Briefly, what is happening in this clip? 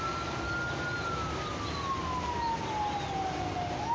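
Ambulance siren wailing: each cycle climbs quickly in pitch.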